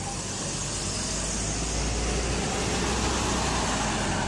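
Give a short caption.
A city bus passing close by.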